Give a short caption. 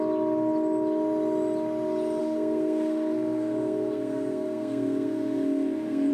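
Singing bowls ringing in long sustained tones that pulse slowly.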